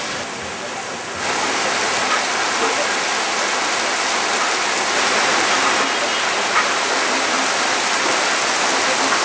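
Heavy rain pouring down in a steady, dense hiss that gets louder about one and a half seconds in.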